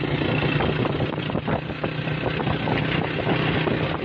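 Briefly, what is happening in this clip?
Motorcycle engine running steadily at riding speed, with heavy wind buffeting the microphone.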